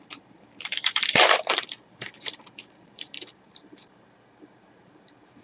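A stack of trading cards being handled and flicked through: a quick run of card rustles and flicks about half a second in, with one sharp snap, then a few scattered light clicks.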